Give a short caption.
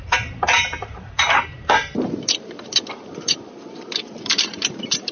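Metal clinks, knocks and scrapes of chain and wrench as a wooden block is clamped into a homemade wood lathe and its threaded tailstock is tightened.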